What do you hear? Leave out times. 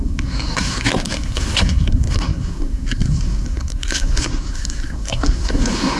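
Handling noises on a kayak deck: scattered short clicks and knocks as a freshly caught fish and fishing gear are handled, over a low steady rumble.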